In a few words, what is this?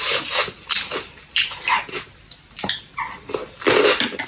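chewing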